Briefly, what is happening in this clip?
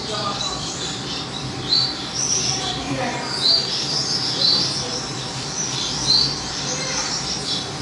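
Small finches chirping: a steady scatter of short, high chirps, a few of them louder, over a faint low hum.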